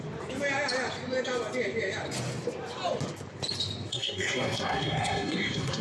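Basketball bouncing on a hard court during play, a string of sharp impacts, with players shouting to each other over it.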